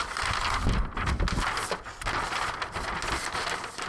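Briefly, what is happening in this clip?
Large paper plan sheets rustling and crinkling in irregular bursts as they are folded and moved aside.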